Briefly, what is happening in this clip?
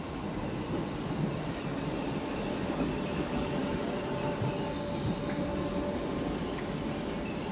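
Merseyrail Class 507/508 electric train running at a station platform.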